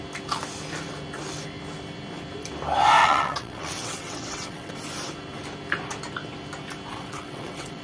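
People eating instant noodles: chewing and small fork-on-plate clicks, with one loud slurp of noodles about three seconds in.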